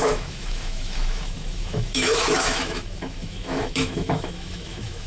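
Metal spatula stirring and scraping soya chunks and shredded cabbage in a kadhai, over a light frying sizzle. There are scraping strokes at the start and about two seconds in, and a sharp clink of the spatula against the pan about four seconds in.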